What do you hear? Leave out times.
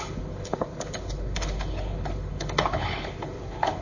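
Irregular sharp clicks and taps of a small screwdriver and screw against a car-radio head unit's metal case and a plastic dash frame as the unit is screwed into the frame.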